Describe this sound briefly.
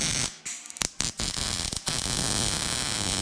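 Millermatic 211 MIG welder running .030 wire, laying a series of plug welds through punched holes to join a new steel roof skin.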